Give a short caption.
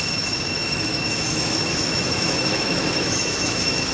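Steady outdoor background drone: a continuous high-pitched whine over a low rumble, with faint chirps.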